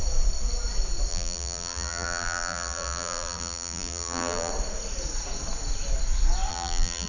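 Tropical rainforest insect chorus: a steady, high-pitched drone in several layers, with a few fainter calls and a low rumble underneath.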